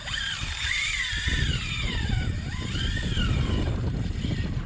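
Spinning reel's drag singing as a hooked tarpon pulls line off: a whine that rises and falls in pitch for about four seconds, over a low rumble of wind on the microphone.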